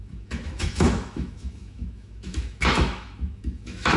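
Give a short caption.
Kitchen clatter.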